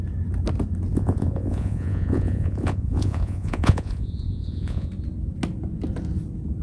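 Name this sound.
door trim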